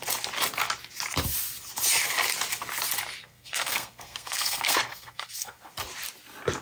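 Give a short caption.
Paper pages of a spiral-bound notebook being turned and smoothed flat by hand.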